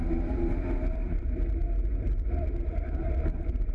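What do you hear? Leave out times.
Polaris RZR side-by-side's engine running under way over a rough dirt trail, under a constant heavy low rumble.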